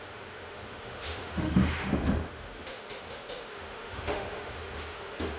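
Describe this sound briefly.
Knocks and clattering in a small prefab cabin.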